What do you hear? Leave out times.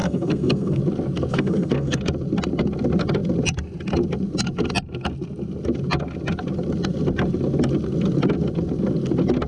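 Heavy rain mixed with small hail pelting a camera's housing and a wooden deck: a dense, steady low rumble with many scattered sharp ticks of individual drops and stones striking.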